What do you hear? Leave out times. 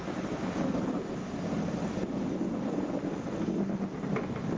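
Steam train's passenger coaches rolling past a station platform, the wheels squealing and clicking over the rail joints.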